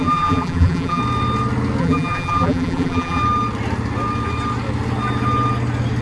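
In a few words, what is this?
fire truck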